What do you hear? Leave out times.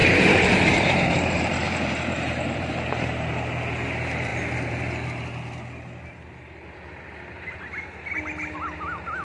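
A motor vehicle's engine running past on the road.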